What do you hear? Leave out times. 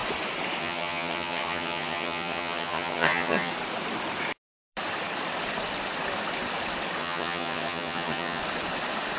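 Snowmelt mountain stream rushing and splashing over rocks in a steady wash of water noise.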